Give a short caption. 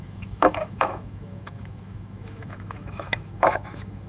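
Sharp knocks and clicks of a DIY CNC mill's metal and plastic parts being handled as the spindle assembly is moved aside and a Z-axis plate is set on the carriage: about eight separate knocks.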